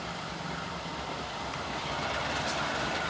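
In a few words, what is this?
diesel locomotive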